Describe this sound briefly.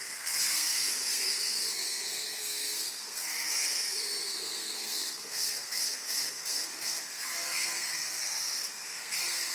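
Angle grinder grinding steel sheet: a loud high whine whose pitch dips each time the disc bites into the metal.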